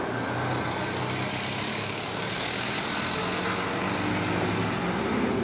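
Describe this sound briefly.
Loaded stone hopper cars rolling away over the rails: a steady rumble of wheels and trucks on the track, with brief thin wheel squeals now and then.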